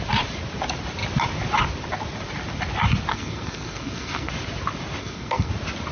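A young Hamiltonstövare mouthing and chewing a ball: faint, irregular soft clicks and crunches a few at a time.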